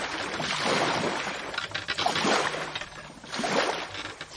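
Sailboat under way: water rushing and splashing along the hull with wind, in surges about once a second, fading near the end.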